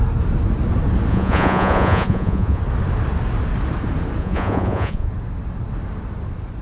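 Wind buffeting a GoPro's microphone while riding a mountain bike: a heavy low rumble with three short hissing surges a few seconds apart. It gradually dies down.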